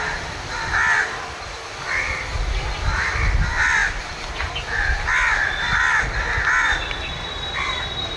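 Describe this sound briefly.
Birds calling in short repeated calls, often several in quick succession.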